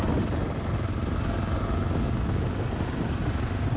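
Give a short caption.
Suzuki DR650's single-cylinder four-stroke engine running steadily while the motorcycle rides along, with wind on the microphone.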